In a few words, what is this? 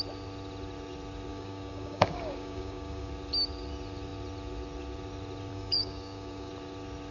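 animal call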